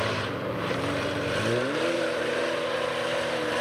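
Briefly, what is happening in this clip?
Off-road 4x4 engine revving hard under load, its pitch surging up and down again and again.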